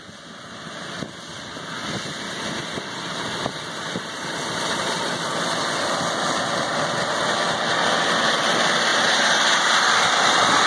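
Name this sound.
lawn mower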